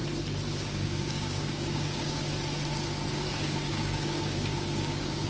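Skewered marinated chicken pieces sizzling steadily in hot oil on a flat tawa.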